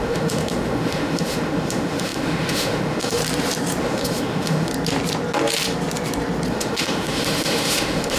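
Scattered light clicks and taps of kitchen handling as baked whoopie pie halves are flipped over on a tray, with one louder knock about five and a half seconds in.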